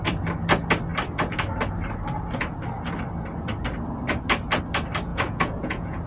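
Hens pecking at hard surfaces close to the microphone: a quick, irregular run of sharp taps, several a second, over a low steady hum.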